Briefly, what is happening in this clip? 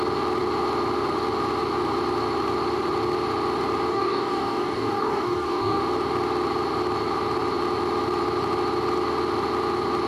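Light aircraft's piston engine and propeller running at a steady, unchanging power, heard as a loud drone inside the cockpit.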